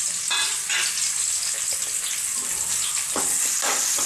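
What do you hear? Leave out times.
Cut onions sizzling as they fry in hot oil in a metal kadai. A perforated metal skimmer ladle scrapes and clinks against the pan.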